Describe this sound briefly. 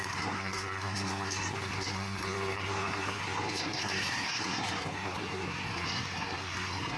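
Diesel engine of heavy earthmoving machinery running steadily with a low hum.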